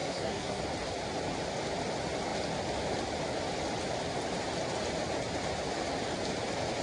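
Steady heavy rain falling on pavement, puddles and leaves: an even, unbroken wash of noise.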